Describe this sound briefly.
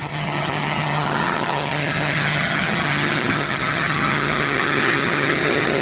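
Steady low mechanical hum of a motor running, over a noisy rumble.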